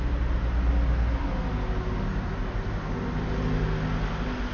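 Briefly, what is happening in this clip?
An engine running steadily with a low hum, its pitch shifting slightly a few times.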